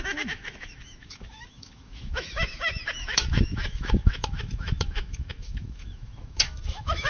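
Poultry calling in three quick runs of repeated high calls, at the start, in the middle and near the end. Between them come sharp clicks and scrapes of a metal spoon against a steel wok, the loudest a little before the end.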